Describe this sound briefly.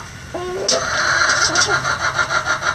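Backyard chickens in a coop.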